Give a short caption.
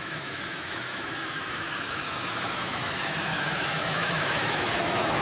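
Steam locomotive running in.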